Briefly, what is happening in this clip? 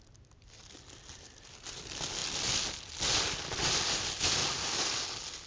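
Plastic bag crinkling as it is handled to bag a deer-hair sample.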